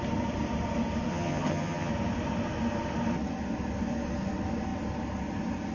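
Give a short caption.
Kitchen cooking sounds: light clinks and taps of utensils against a frying pan and plate, two of them sharper, over a steady low hum.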